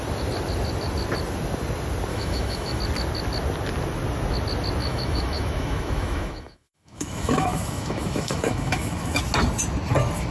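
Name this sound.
insects; cooking pot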